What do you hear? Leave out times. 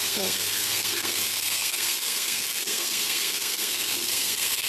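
Vegetables and herbs sizzling in a large metal pot on a gas stove while a slotted metal ladle stirs them.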